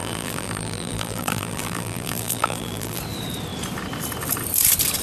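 Outdoor ambience with a steady high-pitched tone, several short falling whistles, a sharp click about halfway, and a louder brief noise shortly before the end.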